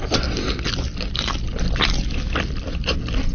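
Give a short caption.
Close-miked eating by hand of spicy beef oseng mercon with rice: steady chewing and crunching with many sharp wet mouth clicks.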